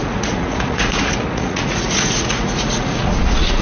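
Tarot cards being handled and drawn from the deck: faint rustles and a few light clicks of card stock. A low rumble rises near the end.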